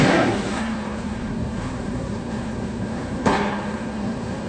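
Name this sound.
football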